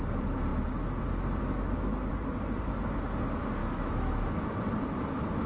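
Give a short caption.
Car travelling on a highway: steady tyre and road noise under a low engine hum that shifts in pitch a few times as the speed changes.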